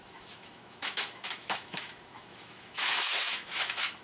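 A comic book being handled and laid on a stack of comics: a few light taps and clicks, then a loud rustling slide of paper about three seconds in, the loudest sound.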